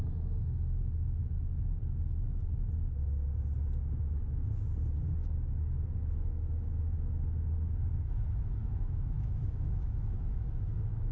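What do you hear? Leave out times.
Steady low rumble of a car driving along the road, heard from inside the cabin: engine and road noise.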